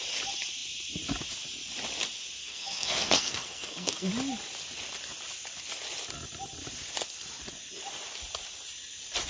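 Footsteps crunching through dry leaf litter and brushing against forest undergrowth, in irregular rustles. Under them runs a steady high-pitched insect chorus.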